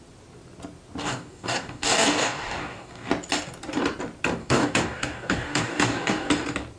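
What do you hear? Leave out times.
Metal threaded rod scraping and rubbing as it is slid through holes in the wooden arms of a homemade scroll saw, in several strokes.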